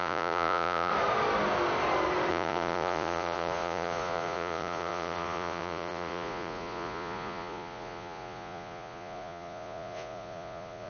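Bridgeport vertical mill's spindle motor and head spinning down after being switched off from high range: a machine whine of several tones that slides steadily down in pitch and fades.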